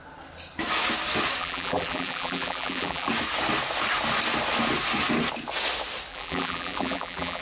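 Gloved hand tossing and squeezing shredded dried pollack in sauce in a stainless steel bowl: crinkling of the thin plastic glove and rustling of the fish strips against the bowl. It starts about a second in as irregular strokes.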